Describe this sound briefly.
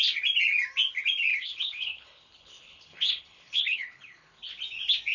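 Red-whiskered bulbuls chirping and singing in short, quick phrases, coming in several bursts with brief pauses between.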